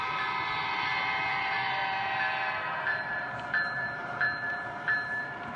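MTH SD9 O scale diesel locomotive's onboard sound system blowing a multi-tone diesel horn, which fades out about three seconds in. Its bell then rings about one and a half strokes a second, over the rumble of the train running on the track.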